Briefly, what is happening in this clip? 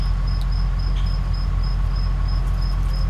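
A cricket chirps steadily in a high, evenly repeated pulse over a constant low hum.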